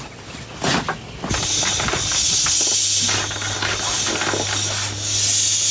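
Air hissing through the valve of an inflatable sleeping mattress in two long surges, ending sharply. A steady low hum sets in about two and a half seconds in.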